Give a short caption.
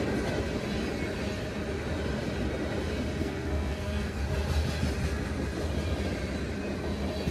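CSX freight train's cars rolling past at close range: a steady rumble of steel wheels on rail, with repeated clacks as the wheels cross rail joints.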